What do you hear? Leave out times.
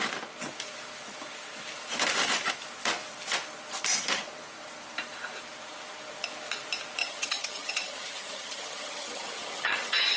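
A frying pan of clam and white-wine sauce sizzling steadily while cooked pasta is tossed in it with tongs.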